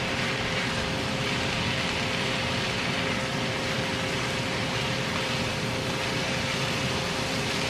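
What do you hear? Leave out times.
Noodles and vegetables stir-frying in a hot pan: a steady sizzling hiss under a steady hum.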